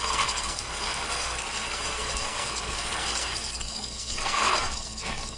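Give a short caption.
Steady hiss of pots cooking on a gas stove.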